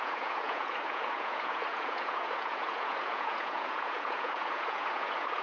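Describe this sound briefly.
Small stream trickling over a rock ledge into a shallow pool: a steady, even splashing.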